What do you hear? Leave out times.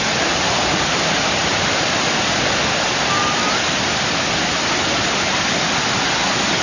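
Steady rushing of Shiraito Falls: many thin streams of water pour down a wide rock wall into the pool below.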